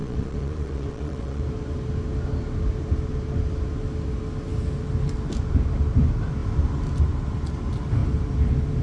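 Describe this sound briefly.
Cabin sound of a Class 450 Desiro electric multiple unit on the move.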